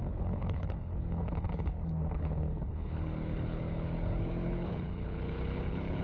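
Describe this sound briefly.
Exhaust of a tuned, catless Mercedes-AMG E63 twin-turbo 5.5-litre V8 under hard driving.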